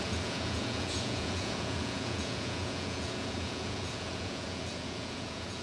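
Steady, loud mechanical drone of offshore drilling rig machinery, a low rumble with a hiss over it.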